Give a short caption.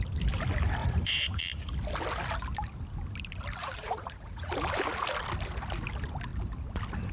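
Water sloshing against a small inflatable boat, with wind rumbling on the microphone.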